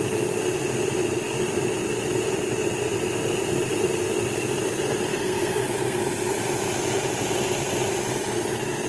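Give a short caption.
Homemade steam engine running steadily on a gas-fired boiler, driving a small generator that lights a bulb, with steam escaping around the pipework.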